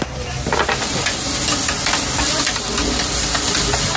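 Malaysian fried carrot cake (radish cake) being stir-fried on a hot griddle: steady sizzling, with frequent sharp clinks and scrapes of a metal spatula on the griddle.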